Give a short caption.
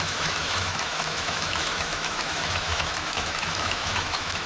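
HO scale model trains running over a truss bridge on KATO Unitrack: a dense, rapid clatter of small wheels on the rails and track joints with a low rumble.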